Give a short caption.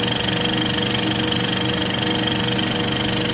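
Film projector running: a steady mechanical whir with several constant tones, unchanging throughout.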